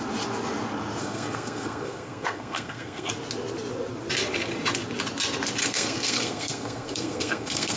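Handling and opening a small cardboard box of Japanese ink sticks: the inner tray slides out of its card sleeve and packaging rustles, with scattered light clicks and taps that start about two seconds in and come thicker over the last few seconds.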